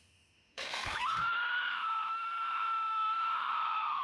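A sudden sharp hit, then a long, high-pitched scream held on one steady note.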